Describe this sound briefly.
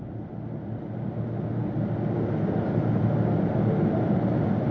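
Steady low hum in a Chiba Urban Monorail 0-type car standing at a station.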